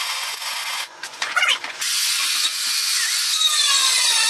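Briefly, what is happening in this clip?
Angle grinder grinding a MIG weld bead flush on a steel plate, a steady high grinding noise whose pitch wavers as the disc bites into the weld.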